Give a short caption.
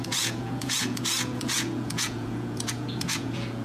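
Hand driver turning a screw through an RC car's skid plate.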